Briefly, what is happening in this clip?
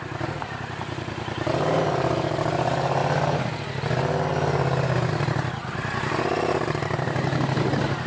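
Yamaha MT-07 parallel-twin engine running through a Tiger full exhaust system with decat headers, at low speed with the throttle blipped.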